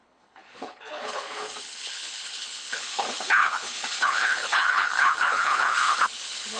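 A loud, steady hiss starts about half a second in, as smoke fills the frame, with a man's drawn-out strained cries over it through the middle. A woman's voice calls out near the end.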